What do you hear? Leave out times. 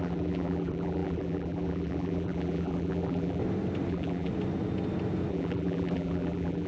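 Caterpillar diesel engine of a Peterbilt cabover truck running steadily under way.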